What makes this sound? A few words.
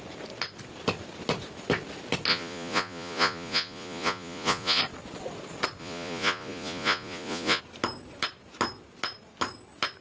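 hammer on anvil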